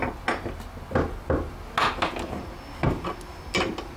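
Irregular sharp clicks and knocks, about a dozen, as bolts and a mounting bracket are handled and fitted by hand into a Jeep Wrangler's cargo floor for a storage platform. The loudest knocks come about two and three seconds in.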